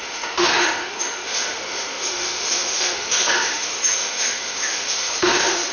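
Envelope cutting machine running: a continuous metallic clatter, with two heavy strokes, one about half a second in and one near the end, and a few lighter knocks between.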